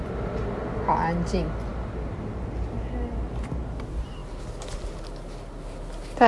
Namsan-dong, Geumjeong-gu, Busan, 韩国 - winter night, chatting in the room
recorded from the 4th floor
some street sounds from outside
chatting
대한민국